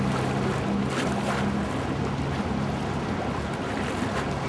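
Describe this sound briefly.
Water lapping against a stone quay under wind noise on the microphone.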